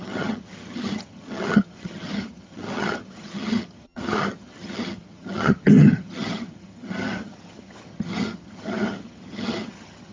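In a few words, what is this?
breathing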